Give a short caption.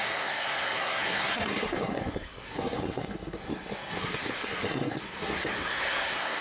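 Busy market-street traffic.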